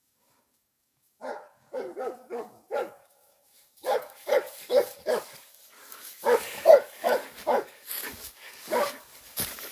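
Hunting dog baying a wild boar: runs of quick, sharp barks, starting about a second in, as the dog holds the boar at bay.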